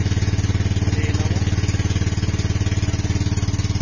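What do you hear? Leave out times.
Outrigger bangka boat's engine running steadily at cruising speed, an even low drone with no change in pace.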